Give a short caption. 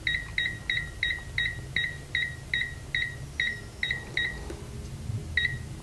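Avery Weigh-Tronix 640 scale indicator's keypad beeper giving a short, high beep with each button press as the configuration digits are stepped through.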